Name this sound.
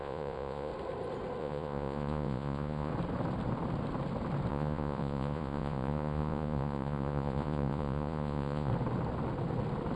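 motor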